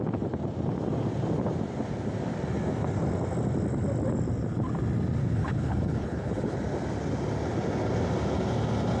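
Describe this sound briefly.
Motorcycle riding at low speed on a rough gravel road: a steady engine and road rumble mixed with wind noise, with a few short knocks and rattles along the way.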